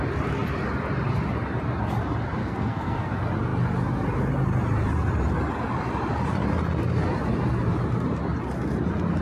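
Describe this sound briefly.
Road traffic on a busy multi-lane city street.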